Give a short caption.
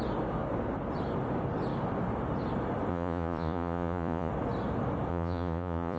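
Steady city street ambience with a constant rumble of traffic.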